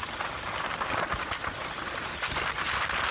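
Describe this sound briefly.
Steady rushing wind on the microphone mixed with water noise around a flats skiff's hull, with dense crackling throughout and no clear engine tone.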